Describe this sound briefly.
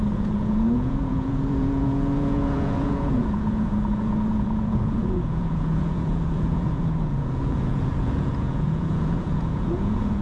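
BMW M4 Competition xDrive's twin-turbo inline-six running under way, holding steady revs whose pitch steps up and down a few times.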